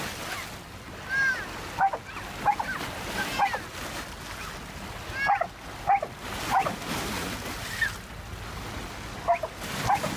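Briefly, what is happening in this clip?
Dog barking in short, high yips, about ten of them in small clusters with pauses between.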